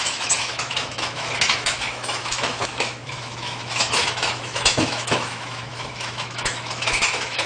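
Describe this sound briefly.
Metal chain of a ball-bearing swivel nunchaku jingling and clicking in quick irregular bursts as it is swung through passes and rolls, its bearings freshly cleaned and re-lubricated.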